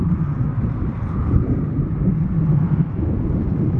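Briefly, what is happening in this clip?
Wind buffeting the microphone of a moving camera.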